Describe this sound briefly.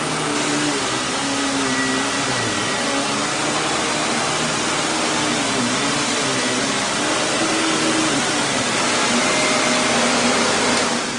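Hoover Commercial WindTunnel C1705-900 upright vacuum running as it is pushed back and forth over carpet.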